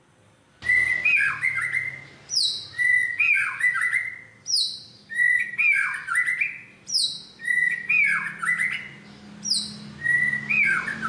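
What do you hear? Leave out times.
White-rumped shama (murai batu) singing.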